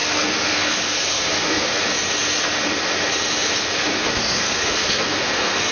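Roland 900 sheetfed offset press running with a Foiltone foil-transfer unit: steady machine noise with a low hum and a high hiss that pulses about once a second.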